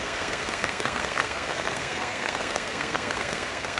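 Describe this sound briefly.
Heavy rain falling steadily as a dense hiss, with individual drops ticking close by.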